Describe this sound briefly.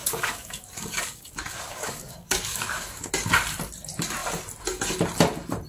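Pieces of eel being squished and mixed by hand with spice powder in a metal bowl: a steady run of wet squelching and slapping, with the fingers now and then knocking the bowl.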